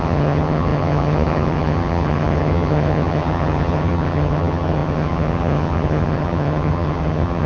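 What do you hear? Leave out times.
Steady city street traffic noise: a continuous rumble of engines and tyres.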